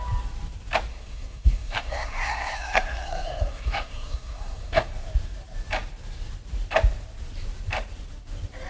Shueilin Township, Yunlin - Clock
Clock, Rode NT4+Zoom H4n
雲林縣(Yunlin County), 中華民國, 14 January 2012, 06:45